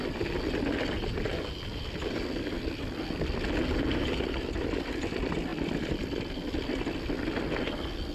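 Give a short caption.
Mountain bike riding down a dirt singletrack, with tyre noise and wind rush heard from a rider-mounted camera. A steady rushing sound with a low rumble, broken by a few short knocks from the bike over the trail.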